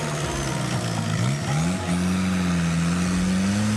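Homemade buggy's Volkswagen Golf 1.6 turbo-diesel engine revving as the buggy drives off. The revs fall and rise twice in the first two seconds, then hold steady and slowly climb.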